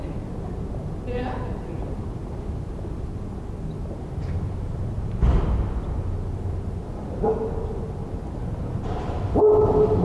Berlin: Vermessungspunkt Friedel- / Pflügerstraße - Klangvermessung Kreuzkölln ::: 19.04.2011 ::: 01:21